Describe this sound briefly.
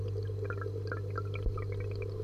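Muffled underwater sound from a camera submerged in a small fish pond.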